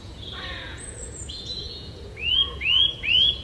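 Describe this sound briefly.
Wild birds singing and calling, with several voices. One gives runs of three to seven quick, repeated, swooping notes; others add fast, higher trills and scattered chirps between the runs.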